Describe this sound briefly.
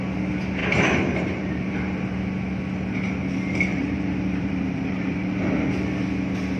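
Steady low drone of a ship's engine with a constant hum, broken by a few scattered knocks and clicks.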